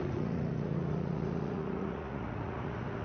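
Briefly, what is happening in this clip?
Steady outdoor background of running motor-vehicle engines and traffic.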